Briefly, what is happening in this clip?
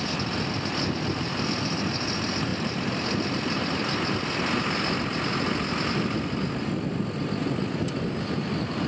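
John Deere tractor engine running steadily under load as it pulls a reversible mounted plough through wheat stubble.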